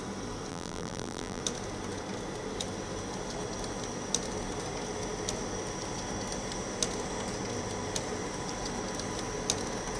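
Canon imagePROGRAF PRO-500 inkjet photo printer printing and feeding a sheet out: a steady mechanical hum with light, irregular ticks.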